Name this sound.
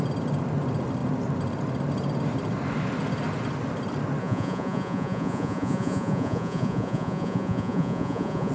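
car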